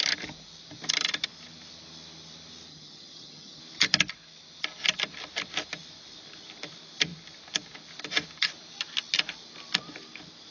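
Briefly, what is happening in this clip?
Hand ratchet wrench tightening the bolts of a kayak J-cradle onto a roof-rack crossbar.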